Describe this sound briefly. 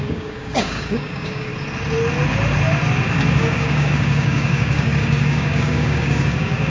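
MAN NL222 city bus's diesel engine droning under way, heard from inside the passenger cabin.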